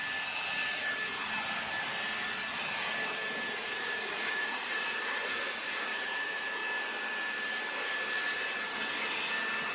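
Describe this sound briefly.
Leaf blower running steadily through the van's interior, blowing out dust and debris, with a constant high whine over the rush of air.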